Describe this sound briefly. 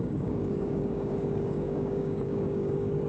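2015 Yamaha R1's crossplane inline-four engine, heard from a camera on the bike.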